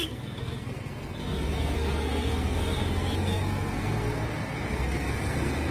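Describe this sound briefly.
Heavy trucks and other traffic passing on a busy highway, with a steady low rumble of engines and tyres. Horns honk repeatedly over it: short high toots, and several loud warbling multi-tone horn blasts.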